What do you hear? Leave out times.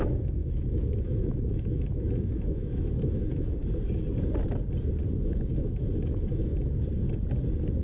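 Wind buffeting the microphone of a camera riding along on a cyclocross bike at speed, a steady low rushing mixed with tyre rumble on a dirt track. A few sharp knocks from bumps jolting the bike break through now and then.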